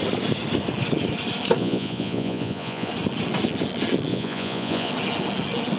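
Outboard motor running steadily at low speed, with wind rushing over the microphone.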